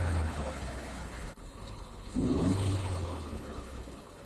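Turbocharged car engine being revved while parked with its air intake removed: a rev dies away at the start, then a quick blip of the throttle about two seconds in rises sharply and slowly falls back toward idle.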